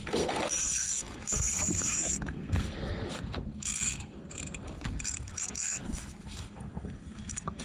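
Fishing reel being cranked in bursts, its gears whirring and clicking, as a hooked catfish is reeled in.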